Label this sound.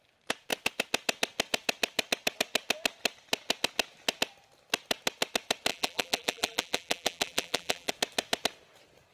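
paintball marker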